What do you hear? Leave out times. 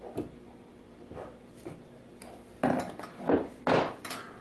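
Handling of a dishwasher fill hose and its hose clamps: faint scattered clicks and rustles.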